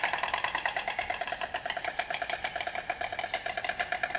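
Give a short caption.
Painted stork bill-clattering.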